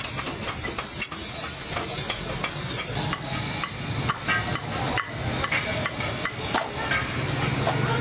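Metal clinks and knocks of truck clutch pressure-plate coil springs being handled in a metal bowl, over a steady low hum and hiss.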